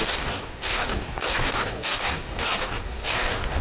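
Footsteps through dry fallen leaves on a woodland floor: a soft rustle with each step at a steady walking pace, about two steps a second.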